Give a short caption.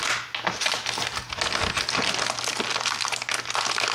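Plastic zip-top bag and the wrapped first-aid items inside crinkling and rustling as they are opened and handled.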